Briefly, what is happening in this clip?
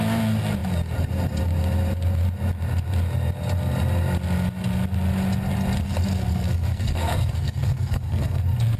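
Rally car engine heard from inside the cabin, driven hard on a wet track, its revs climbing and dropping again and again, over steady tyre and road noise.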